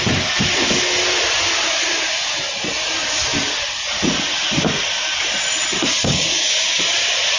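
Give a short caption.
Plastic bag rustling and cardboard box handling, with a scatter of short knocks and scrapes as a circular saw is bagged and packed, over a steady hiss.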